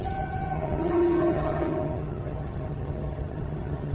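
Train horn sounding two blasts, a short higher one and then a longer, lower one, over a steady low rumble.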